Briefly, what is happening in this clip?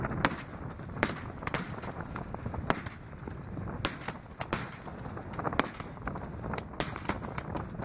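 Aerial fireworks display.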